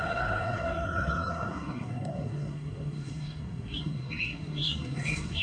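A rooster crowing once, faint and drawn out for about two seconds, followed near the end by a few short bird chirps.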